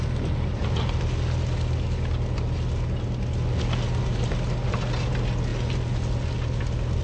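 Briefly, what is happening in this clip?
Kubota M7-153's 6.1-litre four-cylinder diesel engine running at a steady pitch.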